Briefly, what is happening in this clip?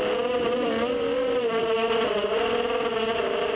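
FPV racing drone's electric motors and propellers whining steadily in flight, the pitch wavering a little with the throttle.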